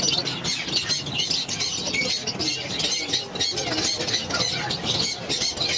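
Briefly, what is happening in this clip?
A crowd of caged small finches, Java sparrows among them, chirping and twittering all at once in a dense, unbroken chatter of high notes.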